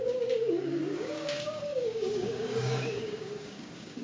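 A man humming a slow, wandering tune that rises and falls, fading out shortly before the end.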